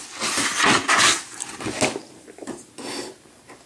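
A paper page of a picture book being turned: a rustling swish of paper with a couple of sharp clicks, then softer rubbing as the hand smooths the new page flat.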